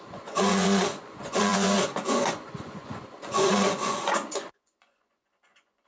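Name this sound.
sewing machine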